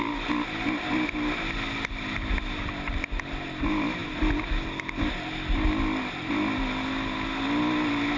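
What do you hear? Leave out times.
ATV engine running under a rider, its pitch rising and falling over and over as it revs up and backs off along a dirt trail, with occasional knocks.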